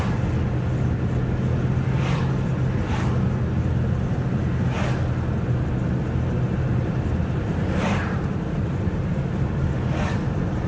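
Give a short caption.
Steady engine and road noise of a car driving along a road, heard from inside the cabin.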